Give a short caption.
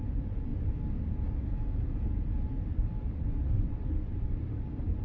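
Cabin noise of a Boeing 787-8 airliner on its landing roll: a steady low rumble.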